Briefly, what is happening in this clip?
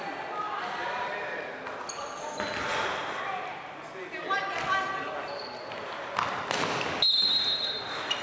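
Dodgeball play in a sports hall: players shouting and calling to each other while the balls thud off bodies and bounce on the wooden court, with the hall's echo.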